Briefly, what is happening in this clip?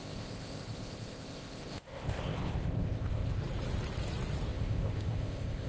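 Floodwater rushing out of a dam's open spillway gates and churning over rocks downstream: a steady rushing noise.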